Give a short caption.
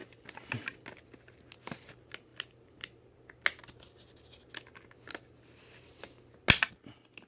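Hard plastic blister pack being cut and pried open by hand: scattered sharp clicks, cracks and crinkles of the plastic.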